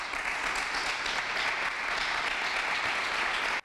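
Small seated audience applauding, steady dense clapping that cuts off suddenly near the end.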